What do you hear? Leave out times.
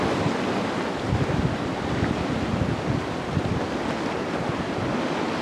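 Waves surging and breaking in rough water, with wind buffeting the microphone: a steady rushing noise that swells and eases a little.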